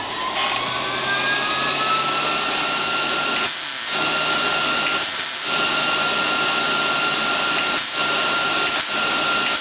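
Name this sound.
electric motor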